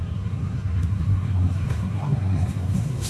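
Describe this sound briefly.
Steady low rumble of street traffic, with a few short crackles of plastic wrap and crisp grilled rice crackers being handled.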